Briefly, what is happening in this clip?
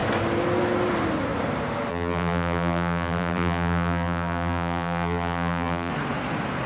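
Road traffic noise with a steady rush.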